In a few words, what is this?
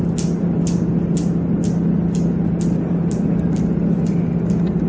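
Newton's cradle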